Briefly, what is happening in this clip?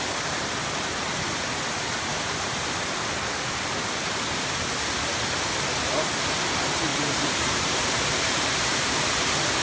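Water from a small waterfall rushing steadily down rock slabs into a pool.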